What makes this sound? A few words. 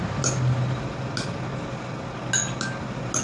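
spoon and bowl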